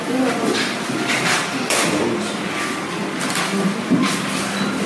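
Indistinct voices in a room, not clear enough to make out, broken by a few short sharp knocks, the loudest about one and a half seconds in and a smaller one about three seconds in.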